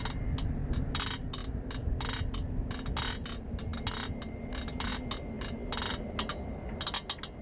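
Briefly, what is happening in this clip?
Metallic clicking and clinking from an outdoor waist-twister exercise machine as its rotating foot plate swivels back and forth under a person's weight.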